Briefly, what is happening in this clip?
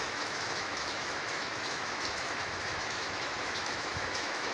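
Storm rain falling steadily.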